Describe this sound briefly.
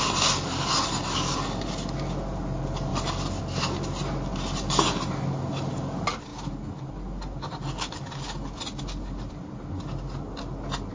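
Scissors cutting a foam cup, with scratching and scattered clicks as the cup is handled.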